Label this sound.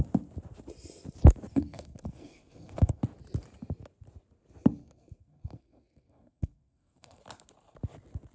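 foil packet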